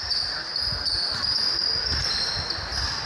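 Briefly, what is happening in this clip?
Basketball bouncing on a court during play, a series of dull thumps, over a steady high-pitched trill in the background.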